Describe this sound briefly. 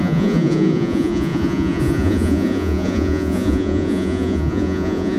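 Motocross bike engine heard close from on board, its note rising and falling over and over as the rider accelerates and shifts through the gears.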